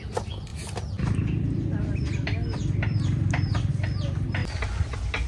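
Chickens clucking and peeping with short, falling chirps, over a few sharp knife taps on a cutting board. A low steady rumble runs through the middle stretch.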